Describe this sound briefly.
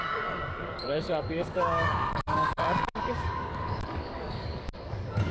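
Athletic shoes squeaking on a hardwood sports-hall floor as players run and cut, in repeated short high squeals, with players' voices calling out at times.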